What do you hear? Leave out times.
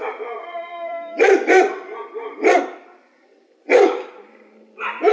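A German Shepherd barking, with single barks and quick runs of three or four, pausing between them.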